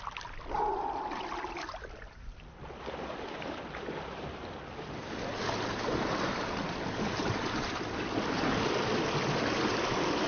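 Shallow current rushing and splashing around the hull of a metal jon boat as it is pushed and dragged through the water by hand. The rush of water is fainter at first and grows louder about halfway through.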